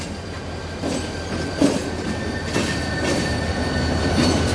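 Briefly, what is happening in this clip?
Freight train led by an EMD GP16 diesel locomotive passing.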